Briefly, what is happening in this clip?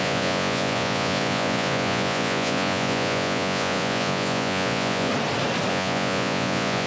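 Steady rushing hiss of a wok of asam pedas broth heating over a gas burner as it comes up to a simmer.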